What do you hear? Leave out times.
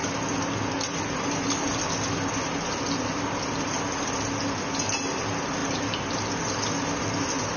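Brinjal slices sizzling steadily in hot oil in a metal kadai, with a few sharp pops and clicks.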